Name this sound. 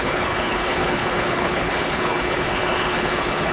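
machinery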